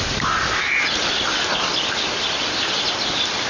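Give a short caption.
A crow-family bird caws over and over in runs of short harsh calls.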